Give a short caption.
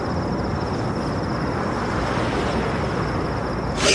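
Low, steady background hush.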